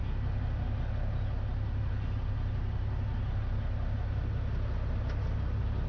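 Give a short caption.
Loaded dump truck's diesel engine running, heard from inside the cab as a steady low drone.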